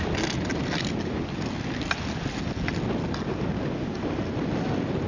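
Wind buffeting the camera microphone as a steady low rumble, with a few faint clacks from the street-hockey play on the asphalt.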